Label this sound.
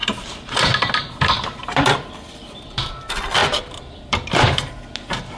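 saw rip fence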